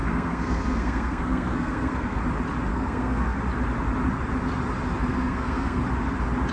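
Steady low rumble and hiss with a faint even hum: room tone, with no distinct events.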